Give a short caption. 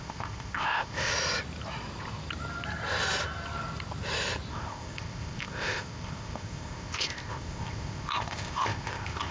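Close-up biting and chewing of crisp young green mango slices, with scattered sharp crunches through the bites.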